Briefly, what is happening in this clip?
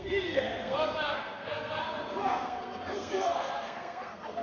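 Voices calling out in a large, echoing sports hall, with a few sharp thumps from blows or feet landing on the mat.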